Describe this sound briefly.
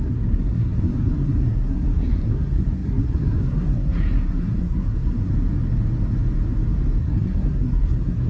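Steady low rumble of jet airliner cabin noise, engines and airflow heard from inside the cabin during the descent to land.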